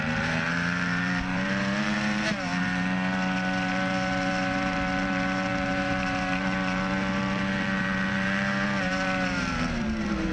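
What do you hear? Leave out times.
Sport motorcycle engine at high revs on a racetrack, with wind rushing past.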